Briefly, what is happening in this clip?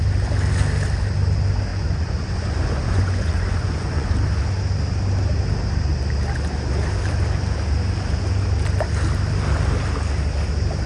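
A tour boat under way: a steady low engine drone with water rushing along the hull.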